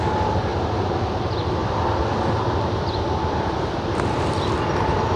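Honey bees buzzing in a steady hum around an opened hive box, with a single light click about three and a half seconds in.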